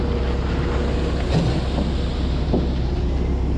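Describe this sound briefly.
Concrete mixer truck's diesel engine running steadily, with a rushing wash of wet concrete coming down the chute over it.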